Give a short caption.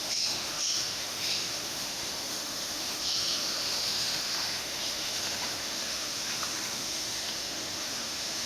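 Water hissing and spraying from a leak in a garden hose.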